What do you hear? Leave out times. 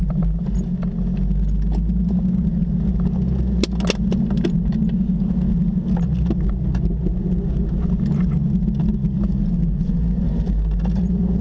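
Jeep engine running at steady low revs while driving over a rough dirt track, with a few sharp knocks and rattles scattered through.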